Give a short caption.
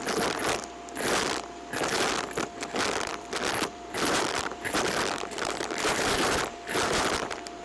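Bagless upright vacuum cleaner running with a steady motor whine while it sucks up small hard bits and foil confetti that rattle into its clear dust bin.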